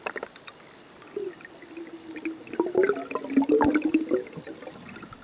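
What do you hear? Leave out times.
Underwater water sounds picked up by a diving camera.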